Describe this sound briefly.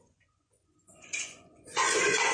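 Steel kitchen utensils handled and set down on a hard floor: a few separate clinks and clatters.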